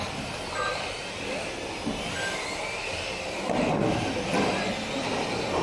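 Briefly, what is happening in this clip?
Several radio-controlled mini racing cars running on a carpet track, their electric motors whining in pitch that rises and falls as they speed up and slow for corners, over a steady hiss of tyres and drivetrains.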